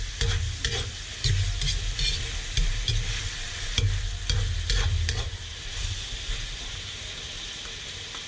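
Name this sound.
frying food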